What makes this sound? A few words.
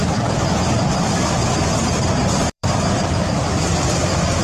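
background noise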